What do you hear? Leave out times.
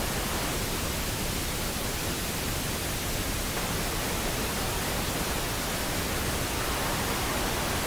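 Steady pink noise test signal with a narrow equaliser band at 1 kilohertz cut or boosted by 3 dB for comparison.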